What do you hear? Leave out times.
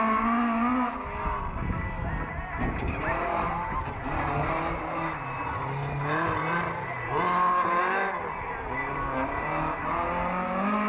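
Race car engines revving up and down hard, with tyre squeal as the cars slide through the turns.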